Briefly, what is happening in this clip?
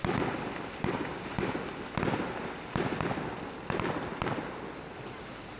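Aerial firework shells bursting: about a dozen sharp bangs at irregular intervals, some in quick pairs, each trailing off in a rolling echo.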